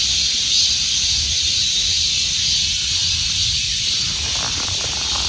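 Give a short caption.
Cicadas buzzing.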